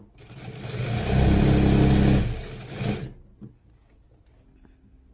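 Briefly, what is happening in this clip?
Industrial sewing machine driven by a servo motor set to about 2,000 stitches per minute, stitching in bursts: it runs briefly and stops.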